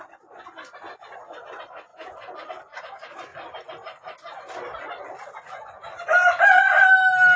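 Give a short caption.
A flock of white-crested black Polish chickens clucking and chattering.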